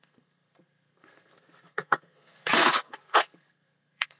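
Clear plastic packaging crinkling and crackling as an item is unwrapped by hand. There are a few sharp crackles and one louder, longer burst of crinkling about two and a half seconds in.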